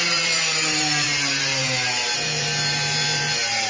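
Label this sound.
electric motor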